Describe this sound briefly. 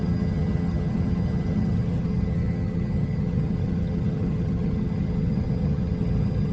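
Helicopter engine and rotor noise heard from inside the cabin in flight: a loud, steady drone with a thin high whine over it.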